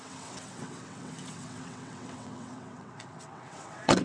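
A steady low hum for about three seconds, then a single loud thump about four seconds in: the door of a 2013 Chevrolet Camaro SS being shut.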